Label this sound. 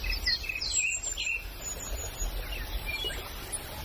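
bird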